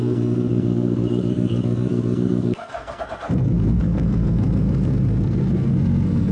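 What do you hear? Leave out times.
Sport motorcycle engines idling.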